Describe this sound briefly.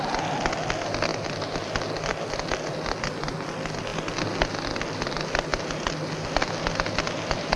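Dense, steady crackling over a hiss and a faint low hum.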